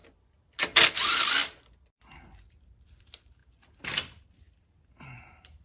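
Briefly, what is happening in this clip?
Plastic sensor connectors on the engine wiring harness being unclipped and pulled off: scattered clicks and rattles.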